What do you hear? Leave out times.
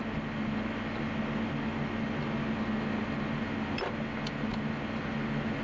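Metal clinks and knocks as an antique hand-cranked grinder's gear housing is taken apart by hand.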